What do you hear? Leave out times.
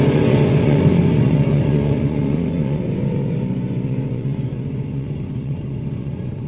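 A small engine running steadily with a fast pulsing beat.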